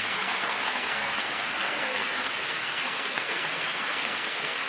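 Steady heavy rain falling on floodwater, an even hiss.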